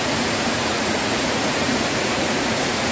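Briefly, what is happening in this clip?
Water pouring over a small stone weir into a river pool: a steady, even rush.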